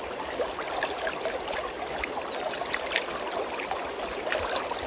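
Steady rush of a fast river current flowing past, with scattered faint ticks.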